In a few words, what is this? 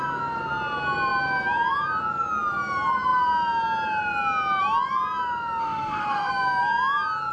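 police siren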